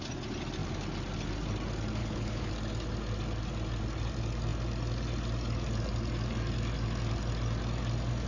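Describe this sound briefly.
Tractor engine running steadily under load, a droning hum.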